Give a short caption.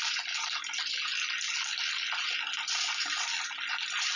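Chicken pieces shallow-frying in hot oil in a frying pan: a faint, steady sizzle with fine crackling throughout.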